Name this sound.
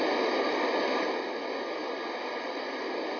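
static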